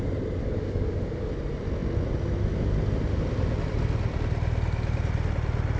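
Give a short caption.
BMW R1200RT boxer-twin engine running steadily at low speed under the rider-mounted microphone, with wind rush.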